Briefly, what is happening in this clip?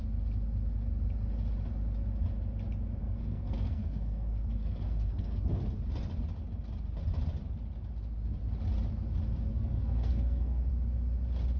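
A Scania N230UD double-decker bus on the move, heard from inside on the upper deck: its five-cylinder diesel engine and the road give a steady low rumble.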